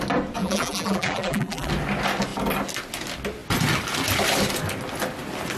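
Hotel room door lock and lever handle clicking and rattling as the door is worked open, with a sharp click at the start, a run of smaller clicks and knocks, and a louder knock about three and a half seconds in as the door gives.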